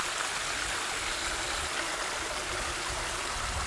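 A shallow, rocky stream runs over boulders and stones with a steady rushing sound.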